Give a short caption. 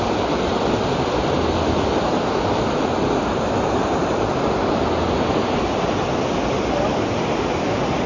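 Waterfall.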